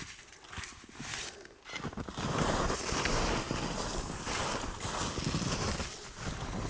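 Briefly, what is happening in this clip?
Footsteps crunching through snow, with trekking poles, as hikers walk a snowy trail.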